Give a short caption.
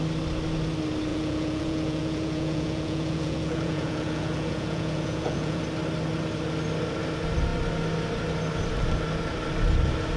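Vehicle engines running at a low, steady idle, the hum shifting slightly in pitch a couple of times.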